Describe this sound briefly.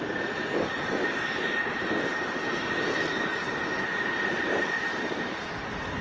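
Jet airliner's engines running loud.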